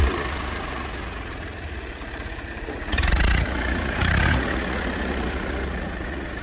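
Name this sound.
tractor engine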